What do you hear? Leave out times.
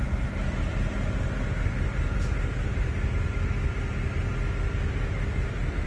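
Steady loud drone of a container ship's engine-room machinery running, deep and even, with a thin high steady whine over it.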